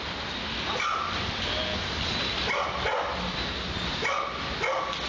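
Shepherd dog barking at the decoy during protection training: a handful of loud, high-pitched barks and yelps, irregularly spaced about a second apart.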